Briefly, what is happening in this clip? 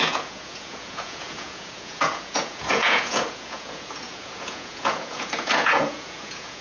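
Small hardware being handled inside a wooden box: irregular clicks and knocks of metal pieces and wood.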